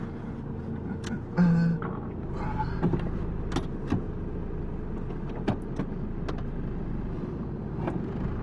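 Car engine idling, heard from inside the cabin, with scattered small clicks and knocks from handling the controls.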